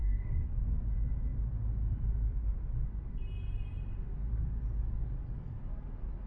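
Steady low rumble of a car driving through city traffic, engine and road noise. About three and a half seconds in, a short high-pitched beep sounds for about half a second.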